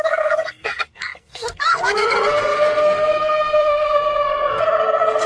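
A person's long, wailing cry held on one pitch, siren-like. It breaks off after about a second, then comes again with a rising start and is held for several seconds.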